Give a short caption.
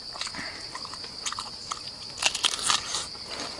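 A person chewing and biting food with many short, sharp crunches, over a steady high-pitched drone of insects.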